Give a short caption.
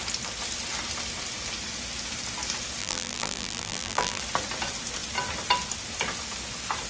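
Scrambled eggs with diced tomato and avocado sizzling in hot oil in a nonstick frying pan. A slotted wooden spatula stirs them, making repeated irregular scrapes and knocks against the pan.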